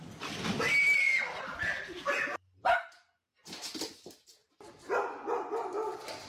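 Dog barking and whimpering, the sound cutting off and changing abruptly a few times.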